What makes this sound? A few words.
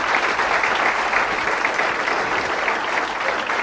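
applause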